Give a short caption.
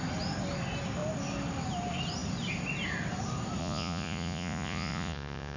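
Birds chirping over a steady low hum.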